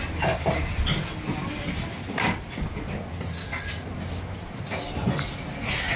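Restaurant clatter: dishes, cutlery and glasses clinking, with one sharp clink about two and a half seconds in and a ringing clink near four seconds, over a low hum and scattered voices.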